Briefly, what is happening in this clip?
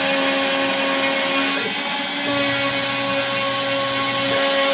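Bosch Colt trim router running steadily at high speed with a 1/8-inch single-flute end mill, cutting a tenth-of-an-inch-deep pass into scrap shelving board. Below its whine.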